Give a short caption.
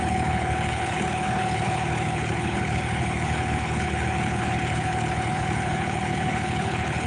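Abra water taxi's inboard diesel engine running steadily, heard from on board the boat, with a steady high hum over the engine's low drone.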